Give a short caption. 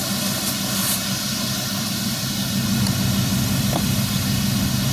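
New Holland combine harvester at work cutting grain: its engine and threshing machinery run with a steady, even hum.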